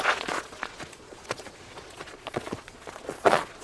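Footsteps of someone walking through a cave: a handful of irregular steps, the loudest about three and a half seconds in.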